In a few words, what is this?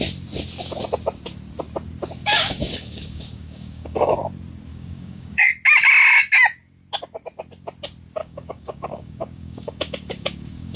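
rooster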